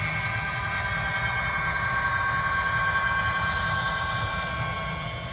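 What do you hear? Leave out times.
Model Union Pacific SD70M diesel locomotive running along the track with a steady whine from its motor and gearing and the rumble of wheels rolling on rails. It grows louder as the train approaches and the loaded coal hoppers pass.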